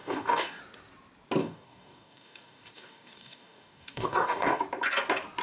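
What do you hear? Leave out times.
Metal spanners clinking and scraping against the rocker-arm adjusting nuts of a small Honda GX engine while the valve clearance is being set, in several short bursts of clatter with quiet gaps between.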